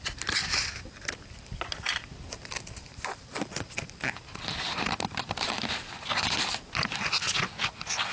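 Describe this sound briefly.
Handling noise: sweatshirt fabric rubbing and crinkling against the camera's microphone.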